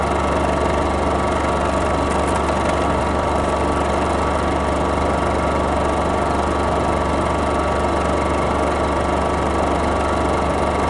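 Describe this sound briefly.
Film projector running: a steady mechanical hum with a few fixed whining tones, unchanging throughout.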